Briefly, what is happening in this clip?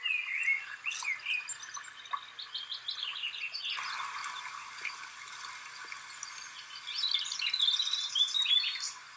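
Several songbirds chirping and singing in short, overlapping phrases.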